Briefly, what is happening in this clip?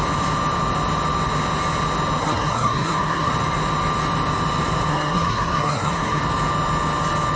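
Steady, loud ship engine-room machinery din.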